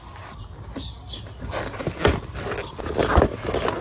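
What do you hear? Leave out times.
Plastic body panels and trim clips on a scooter being pried off and handled by hand.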